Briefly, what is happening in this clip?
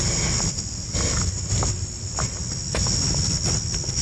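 Steady high-pitched chorus of insects such as crickets, with scattered soft crunches and rustles of footsteps moving through undergrowth.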